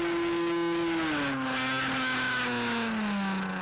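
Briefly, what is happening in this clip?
The brushless electric motor and propeller of an E-flite Mystique 2.9M RES electric sailplane run in flight, a steady whine, with loud wind rushing over the microphone.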